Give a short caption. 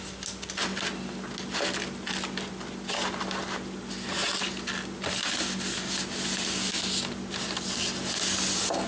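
Paper backing being peeled off self-adhesive shelf liner and the sheet handled: irregular crinkling and rustling of paper and plastic film.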